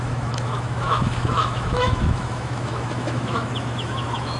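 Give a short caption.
Canada geese honking.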